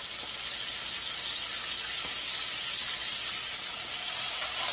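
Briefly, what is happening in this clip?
Chopped cabbage and spinach sizzling in hot oil in a steel pot.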